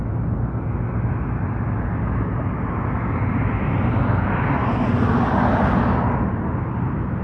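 Low rumble of a distant passing vehicle, swelling about halfway through and easing off near the end.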